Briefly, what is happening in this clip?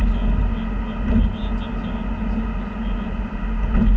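Car cabin noise at highway speed: a steady low rumble of tyres and engine, heard from inside the moving car.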